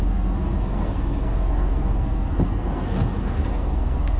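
A fishing boat's engine running steadily with a deep, even rumble, with wind buffeting the microphone.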